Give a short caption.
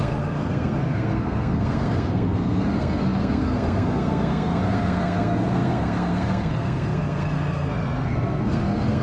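BriSCA F1 stock cars' V8 engines racing.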